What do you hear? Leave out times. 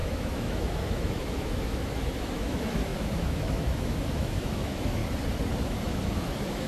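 Steady rushing noise of a waterfall, even and unbroken throughout.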